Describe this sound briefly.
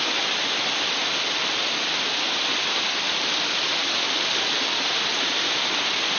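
Waterfall in full flow: water rushing and splashing down a rocky cascade as a steady, loud rush of noise.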